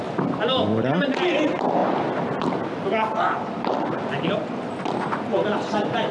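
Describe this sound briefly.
Padel ball being struck by paddles and bouncing on the court during a rally.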